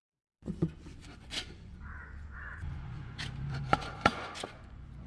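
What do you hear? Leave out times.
A knife cutting firm raw green mango by hand: sharp separate clicks and scrapes of the blade through the fruit.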